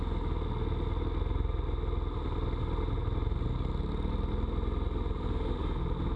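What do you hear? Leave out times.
A pit bike engine idling steadily while the bike stands still. Another pit bike's engine is heard more faintly, rising in pitch a couple of times as it rides around the track.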